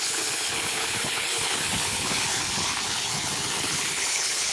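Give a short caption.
Hopper texture spray gun hissing steadily as compressed air blasts textured wall coating from its nozzle.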